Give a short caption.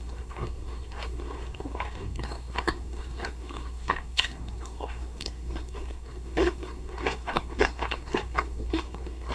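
Close-miked chewing of a mouthful of white rice.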